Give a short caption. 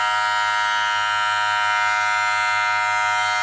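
Rozia all-metal cordless hair clipper running.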